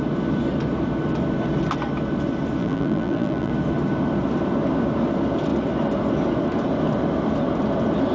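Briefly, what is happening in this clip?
Cabin noise inside a Boeing 737-700 taxiing, with its CFM56-7B engines at low power: a steady rumble with a thin steady whine over it and a few faint clicks and rattles.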